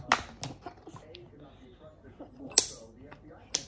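Plastic stacking-toy rings clacking against their post and each other as they are handled and pulled off: a few scattered sharp knocks, the loudest about three quarters of the way in.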